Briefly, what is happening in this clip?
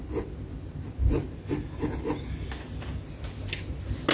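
Green Crayola coloured pencil scratching faintly on drawing paper in short shading strokes, with a few soft knocks.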